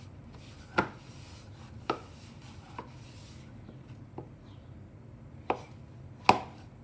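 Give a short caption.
Knuckles and palm kneading stiff, crumbly samosa dough in a plastic mixing bowl, giving about ten sharp, irregularly spaced knocks over a steady low hum.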